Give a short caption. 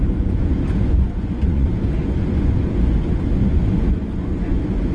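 Cabin noise inside a Boeing 737-700 while taxiing, its CFM56 engines at low taxi power giving a steady low drone.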